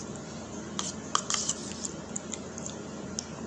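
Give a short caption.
A small plastic spoon scraping and clicking against the inside of a plastic cup of oatmeal, with soft eating noises. The short clicks come in clusters.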